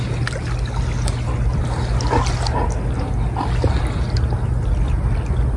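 Small waves lapping softly at the shoreline, with a few faint splashes, over a steady low rumble.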